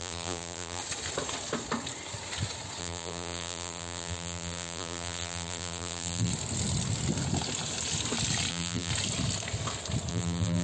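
Bicycle tyres rolling over a wet concrete deck, a steady wet hiss, with scattered small clicks and low buffeting on the microphone that grows over the second half.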